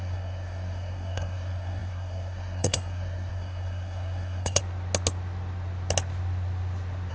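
Computer mouse clicking: about five scattered clicks, each a quick double tick, over a faint steady low hum.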